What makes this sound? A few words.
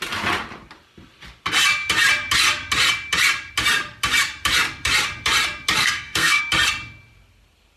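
file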